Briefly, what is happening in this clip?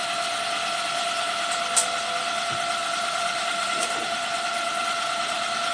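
DTF printer running.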